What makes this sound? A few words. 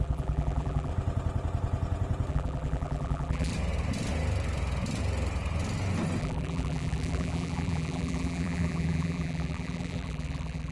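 snow tow engine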